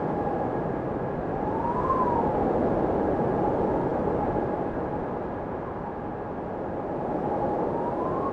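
Quadcopter drone's propellers humming with a steady whine. The pitch swells up and falls back twice, about two seconds in and again near the end, as the motors change speed.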